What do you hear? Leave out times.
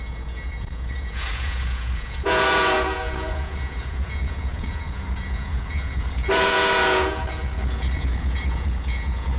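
Two Canadian Pacific GE AC4400CW diesel locomotives running light, their engines rumbling louder as they approach and pass.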